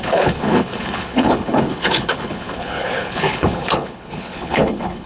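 Metal clinks and knocks from hands handling a lathe's quick-change tool post and compound with a wrench: a run of sharp taps spread over several seconds.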